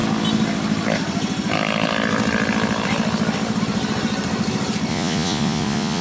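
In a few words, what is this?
vehicle engine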